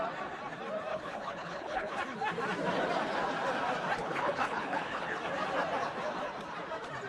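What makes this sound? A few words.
audience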